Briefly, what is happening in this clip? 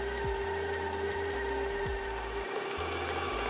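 Electric tilt-head stand mixer running steadily, its flat beater churning butter, sugar and peanut butter in a stainless steel bowl: creaming the cookie dough base until light and fluffy.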